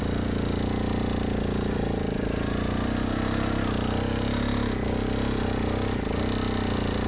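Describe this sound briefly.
ATV engine running as the quad is ridden, its pitch rising and falling with the throttle.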